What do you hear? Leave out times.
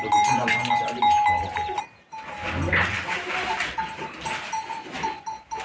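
Cattle bell ringing on and off as the cows move about and feed, its clear tone coming in short spells with gaps between, with other cattle noises among it.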